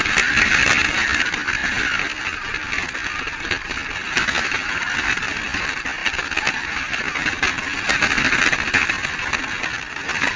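Slot car's small electric motor and gears running at speed along a plastic track, a steady whirring with scattered sharp clicks.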